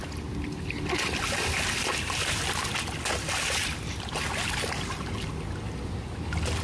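Rainwater running along a street gutter, with a handful of sharp splashes through the middle.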